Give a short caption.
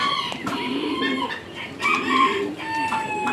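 Farmyard poultry calling on and off, with many short, overlapping calls. The pen holds domestic geese and Muscovy ducks, and there are clucking and crowing-like calls among them.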